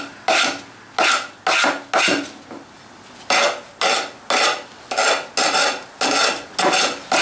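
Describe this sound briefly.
Sanding block rubbed in short back-and-forth strokes across the angle-cut end of a copper pipe, smoothing and deburring the cut edges.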